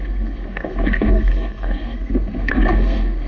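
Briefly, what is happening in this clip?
Wind buffeting a camera microphone as a steady low rumble, with choppy river water slapping irregularly against a boat's hull.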